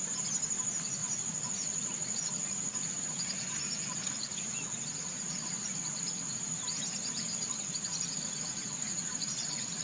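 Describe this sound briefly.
Steady high-pitched insect chorus with chirping bird calls over it.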